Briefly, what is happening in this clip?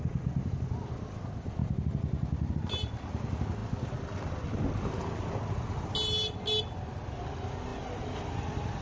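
Heavy street traffic of auto-rickshaws and motorbikes running close by.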